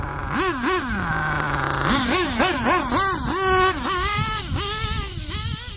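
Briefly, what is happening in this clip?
Hobao Hyper 7 TQ2 1/8-scale nitro buggy's small glow engine revving: a long fall in pitch.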